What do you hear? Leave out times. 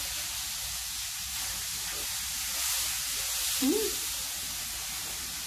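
Steady background hiss.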